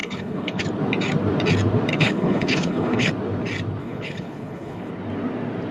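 Steady low background noise with a run of light, sharp clicks, about two a second, that stop about four seconds in.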